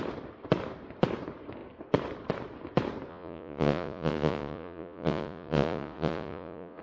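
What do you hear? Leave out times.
Aerial fireworks display.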